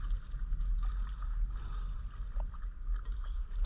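Water sloshing and lapping around a stand-up paddleboard on calm sea, heard as an uneven low rumble with faint splashy hiss and a few light ticks.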